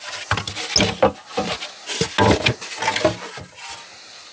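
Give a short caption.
Poly (polystyrene) beehive box panels knocking and scraping against each other as their interlocking ends are pushed together by hand in a dry fit, without glue. A run of short knocks.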